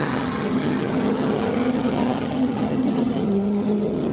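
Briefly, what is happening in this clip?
Peugeot 106 rally car's engine revving hard, its pitch climbing and dropping again and again as the driver accelerates, lifts and shifts through the bends.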